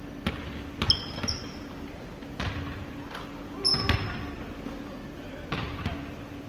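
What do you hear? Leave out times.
Basketball bouncing irregularly on a hardwood gym floor during play.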